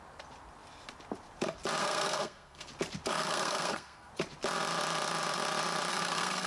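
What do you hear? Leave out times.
Cold .28-size nitro engine of an HPI Pulse 4.6 RC car being pull-started after months without use: a quick series of short pulls on the recoil starter.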